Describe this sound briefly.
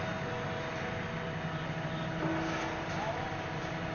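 JCB 3DX backhoe loader's diesel engine running steadily with the boom holding a suspended load on a chain.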